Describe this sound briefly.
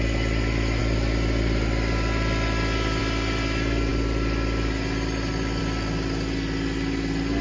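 Kubota LX2610 compact tractor's three-cylinder diesel engine idling steadily.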